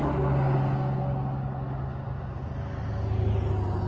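Peterbilt 378 dump truck passing close by and pulling away. Its diesel engine note drops in pitch as it goes past, then fades, swelling briefly again about three and a half seconds in.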